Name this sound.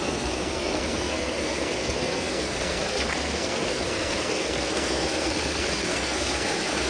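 waterfall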